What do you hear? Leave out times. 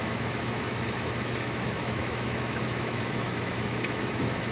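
Steady thunderstorm rain falling, an even hiss with scattered faint drop ticks.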